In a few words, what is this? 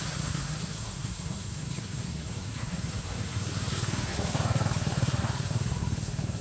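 motor traffic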